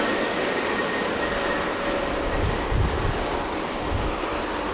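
Boeing 737-800's CFM56-7B jet engines running at high thrust during the takeoff roll: a steady, loud roar. A high whine fades out about half a second in, and low rumbles come and go beneath the roar.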